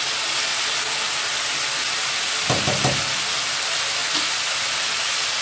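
Ground spice paste and onions sizzling steadily as they fry in oil and ghee in a nonstick pan, stirred with a plastic spatula.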